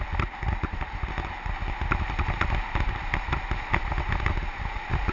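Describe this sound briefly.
Mountain bike rolling fast down a dirt and gravel trail: wind buffeting the GoPro's microphone in a steady low rumble, with tyre crunch and many sharp rattles and knocks from the bike over the bumps.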